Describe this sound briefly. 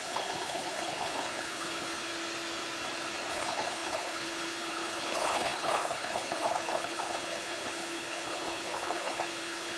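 Electric hand mixer running steadily, its twin beaters whipping egg whites into stiff foam in a glass bowl. The noise gets louder in several short stretches.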